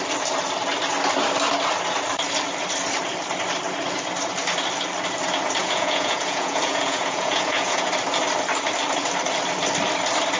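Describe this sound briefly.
Square steel tubes clinking and sliding on a steel workbench as they are laid out and aligned, with a few sharp metallic clicks. A steady rushing noise with a low hum runs underneath throughout and is the loudest thing.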